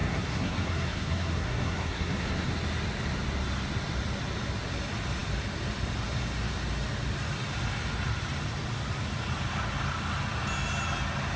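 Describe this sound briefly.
Cessna 172's piston engine and propeller droning, heard from inside the cockpit through final approach and landing, with air rushing past.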